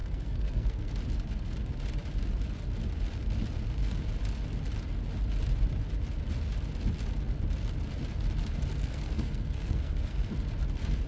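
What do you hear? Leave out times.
Rain falling on a car driving along a highway, over a steady low rumble of road and engine noise.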